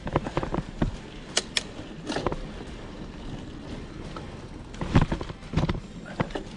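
Mountain bike knocking and rattling over rough, stony ground, with irregular knocks and two louder thumps about five and six seconds in.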